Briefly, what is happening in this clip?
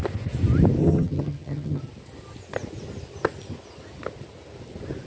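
Footsteps on stone steps.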